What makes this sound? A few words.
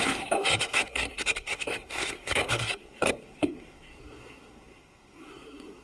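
hand tools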